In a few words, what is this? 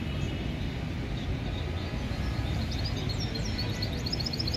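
songbird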